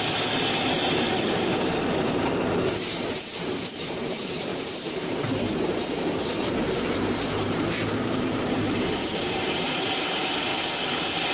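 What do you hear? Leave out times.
CNC wood router's spindle running at high speed, its bit routing a carving into a wood panel: a steady, loud hiss and whine of cutting.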